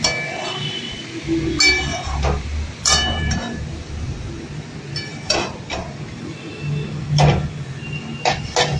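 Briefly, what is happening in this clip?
A metal spoon clinking and scraping against a metal kadai as pumpkin leaves and potatoes are stirred. There are about nine irregular knocks, some ringing briefly.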